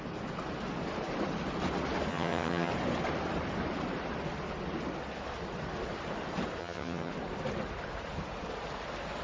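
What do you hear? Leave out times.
Black Sea waves washing in and breaking against a shore of large boulders, a steady rush of surf that swells louder a few times as bigger waves hit the rocks.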